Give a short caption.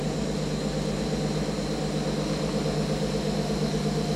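Steady low hum of a fishing boat's engines and machinery, heard from inside the wheelhouse.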